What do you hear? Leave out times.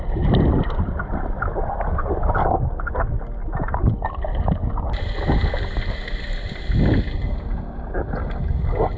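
Muffled underwater rushing and gurgling picked up by a submerged camera as a spearfisherman swims over a reef, with small knocks and bubbling throughout.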